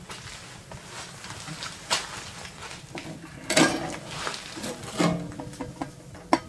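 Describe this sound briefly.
Hot coffee poured from a stainless steel pot into a tall cup.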